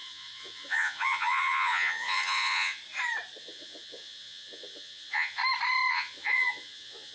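Caged red junglefowl decoy roosters crowing: two crows, one about half a second in and a shorter one about five seconds in, each broken into several notes.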